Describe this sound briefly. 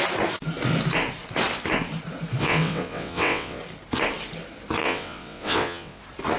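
Small paring knife cutting pickled gherkins on a plastic cutting board.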